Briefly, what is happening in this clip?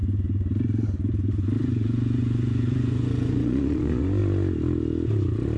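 Engine of a 140 cc YX off-road motorcycle running under way, its revs rising and falling over and over as the throttle is worked.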